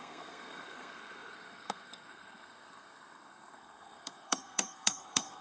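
Claw hammer tapping metal on a lawn-tractor electric starter motor being reassembled. There is one light tap about one and a half seconds in, then a quick run of four sharp, ringing metallic strikes about four seconds in.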